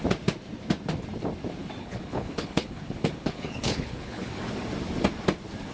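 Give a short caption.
Narrow-gauge train running along the track, its wheels clattering over the rail joints with many irregular clicks.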